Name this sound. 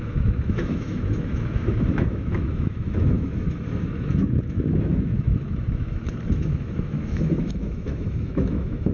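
truck engine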